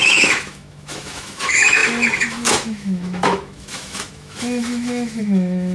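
Wet kitchen paper rubbing over a matsutake mushroom in two short scrubbing bursts, with a couple of light knocks. Then comes a simple tune of steady held notes that step down in pitch.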